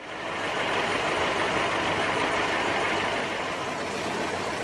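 Steady street traffic noise with vehicle engines running, fading in quickly at the start.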